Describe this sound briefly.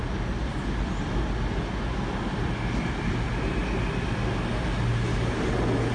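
CrossCountry Class 221 Voyager diesel multiple unit approaching and running alongside the platform.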